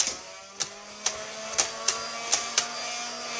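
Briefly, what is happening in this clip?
Motorized flywheel foam-dart blaster whirring.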